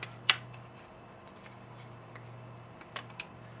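Thin aluminium soda-can sheet being bent and pressed around a PVC tube by hand, giving scattered light clicks and crinkles, the sharpest about half a second in. A steady low hum runs underneath.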